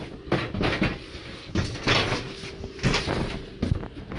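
A series of knocks, bumps and rustles as a plastic folding table is carried and handled, the loudest bump about two seconds in and a short sharp click near the end.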